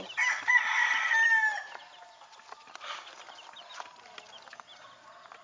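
A rooster crows once near the start, a long call of about a second and a half that drops off at its end. Faint short peeping of young chicks follows.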